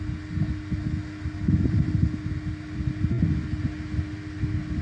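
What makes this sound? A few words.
hum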